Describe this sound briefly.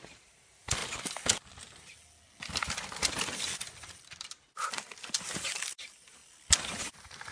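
Mountain bike riding over a dirt trail and jumps: tyres rushing and crunching on dirt with sharp thuds as the bike lands, in several short bursts that start and stop abruptly between clips.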